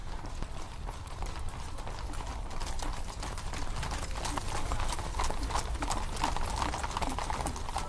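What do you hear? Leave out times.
Horse hooves clip-clopping on hard ground.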